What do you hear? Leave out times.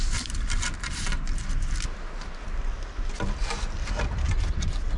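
Dry wooden poles knocking and clattering against each other and the log frame as they are laid across a shelter roof: a string of irregular sharp knocks over a low steady rumble.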